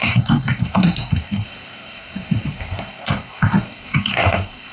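Computer keyboard being typed on: a quick run of irregular keystroke clicks, a pause of about a second, then another run of keystrokes.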